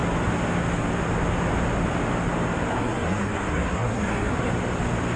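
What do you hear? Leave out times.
In-flight wind rush over a wing-mounted camera, with the steady drone of a light aircraft's propeller engine underneath.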